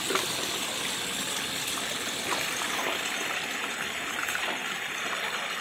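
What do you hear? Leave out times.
A steady rush of water gushing into a shallow tarp-lined pond, splashing and frothing on the surface.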